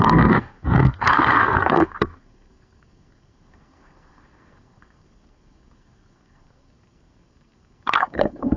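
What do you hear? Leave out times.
Water sloshing and bubbling heard through an underwater camera's housing, in irregular muffled bursts with clicks, with quiet stretches between them.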